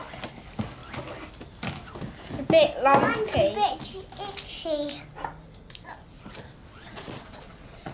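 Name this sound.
child voice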